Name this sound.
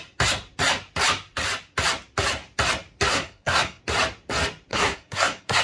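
metal file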